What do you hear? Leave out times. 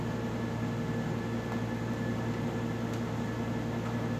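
Steady electrical mains hum with a low buzz and hiss underneath.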